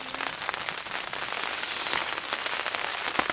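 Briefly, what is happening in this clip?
Rain pattering and getting steadily heavier.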